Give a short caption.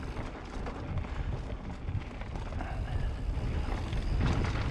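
Mountain bike riding down a dirt trail: wind rumbling on the microphone over tyre noise.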